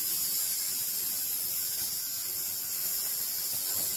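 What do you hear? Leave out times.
Homemade DC-motor mini disc sander with a block of wood pressed against its spinning sanding disc again and again.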